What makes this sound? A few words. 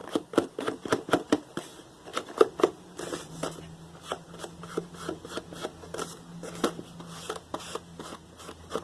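ink blending tool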